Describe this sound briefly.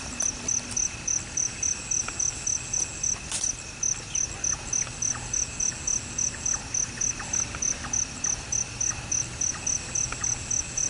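Night insects.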